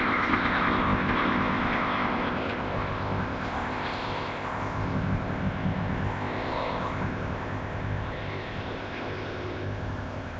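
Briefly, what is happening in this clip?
Lorries and vans driving round a roundabout.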